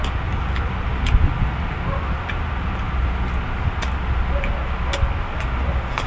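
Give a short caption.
A person chewing pizza with the mouth close to the microphone: irregular wet mouth clicks and smacks over a low steady hum.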